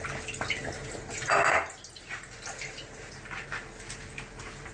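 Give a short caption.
Liquid trickling and dripping.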